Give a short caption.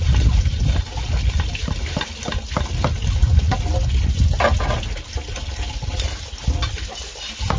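Repeated sharp knocks of a machete blade striking and splitting green bamboo poles.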